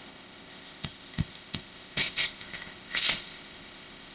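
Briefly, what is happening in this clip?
Crickets chirring as a steady high-pitched chorus.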